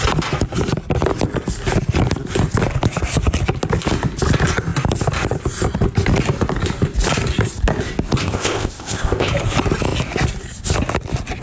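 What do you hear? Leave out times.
Loud, continuous rapid rubbing and knocking from a phone's microphone and a wired earphone mic being jostled hard as a man thrashes about.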